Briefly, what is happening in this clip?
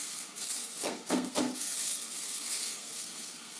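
Meat mallet pounding raw chicken breast fillets through a plastic bag on a plastic cutting board: quick runs of blows with short pauses between them.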